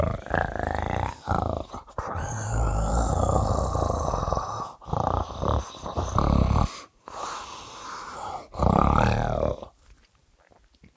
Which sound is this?
MONSTER BREATH 2
Heavy breathing
MKH 416